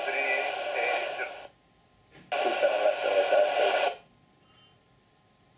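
Air traffic control radio: two short voice transmissions with a click before the second, the second ending about four seconds in.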